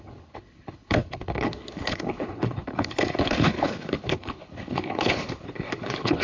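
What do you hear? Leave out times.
A toy's cardboard-and-plastic packaging being opened by hand.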